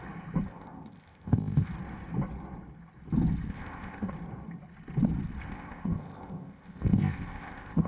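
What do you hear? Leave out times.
Double sculling shell under way, heard from on board.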